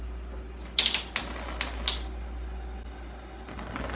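A burner is switched on under a small pot of water, with a run of sharp clicks from the stove controls about a second in and a few single clicks after. A steady low hum runs underneath.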